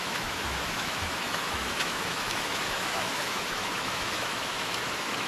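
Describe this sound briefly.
Shallow mountain stream running over stones and gravel: a steady rushing hiss, with a few dull low thumps.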